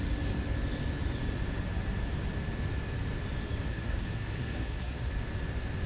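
Steady low rumble of background noise with a thin, steady high whine running through it.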